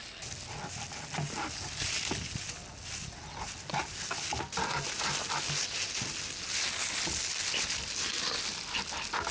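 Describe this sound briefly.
Knife cutting through jackfruit and chopping its pieces on a plastic cutting board: irregular knocks, clicks and scraping.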